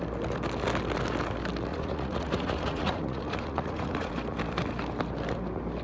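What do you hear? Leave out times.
Paper food wrapper being unfolded and crinkled by hand.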